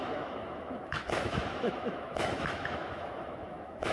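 Aerial fireworks launched from a ground tube, firing shot after shot: sharp bangs roughly every second and a quarter, two of them in quick doubles, over a steady crackle.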